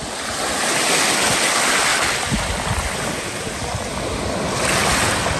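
Sea waves breaking and washing up a pebble beach, swelling about one and a half seconds in and again near the end. Wind rumbles on the microphone from about halfway through.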